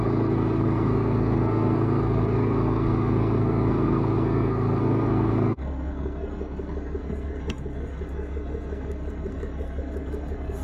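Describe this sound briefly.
Mack dump truck's diesel engine running steadily, loud and close.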